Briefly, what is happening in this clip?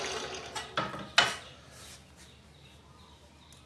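Bench drill press running and drilling a hole in an aluminium bar.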